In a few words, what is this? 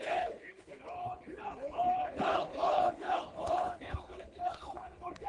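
crowd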